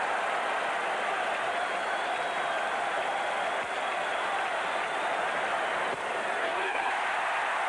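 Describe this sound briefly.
Steady noise of a large stadium crowd under a dome, a dense unbroken din that neither swells nor drops.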